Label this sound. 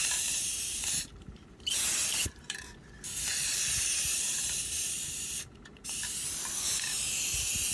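spray paint can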